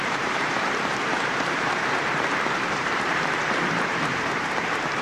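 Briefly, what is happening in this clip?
Audience applauding.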